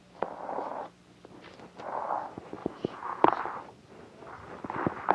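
Scattered sharp clicks and knocks with soft rustling swells: a person moving about at a chalkboard. A faint steady low hum runs underneath.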